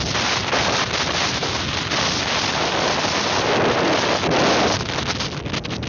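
Wind rushing over the microphone of a camera riding along a road on a moving vehicle, a steady loud rush of noise with rapid buffeting near the end.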